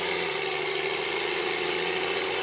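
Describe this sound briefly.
Challenger MT765 tracked tractor's diesel engine running steadily under load as it pulls a Väderstad Rapid seed drill.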